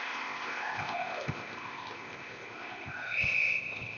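Arena crowd cheering and applauding a goal in a netball match. About three seconds in, a short, loud, single-pitched blast on the umpire's whistle signals the centre pass restart.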